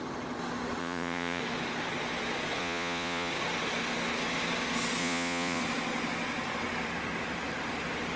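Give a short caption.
City street traffic with double-decker buses: a steady rumble and hum of engines and tyres.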